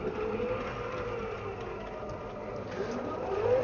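Vertically sliding chalkboard panels running in their tracks, a steady rumbling whir, with a short rising squeal near the end.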